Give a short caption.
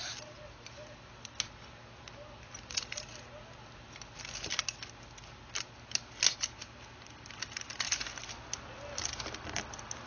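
Pens and pencils clicking and rattling inside a mesh pencil pouch as a hand rummages through it, in irregular light clatters over a faint steady hum.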